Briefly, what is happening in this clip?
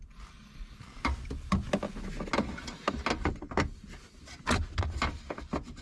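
Hand tools on a bolt: a string of irregular sharp metal clicks and clinks as a socket and ratchet are swapped and tried on a bolt, with low knocks from handling.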